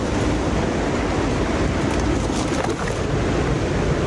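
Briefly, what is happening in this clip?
Steady, even rushing of falling water from a monsoon waterfall and its stream.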